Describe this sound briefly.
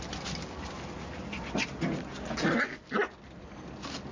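Puppies at play, giving several short, rough growly sounds with scuffling and small clicks between them.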